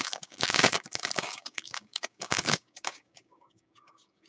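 Foil wrapper of a football trading card pack being torn open and crinkled for about three seconds, then a few soft clicks and taps as the cards are handled.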